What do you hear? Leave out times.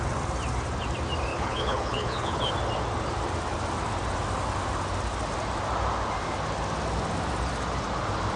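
Meadow nature ambience: a steady soft wash of outdoor background noise.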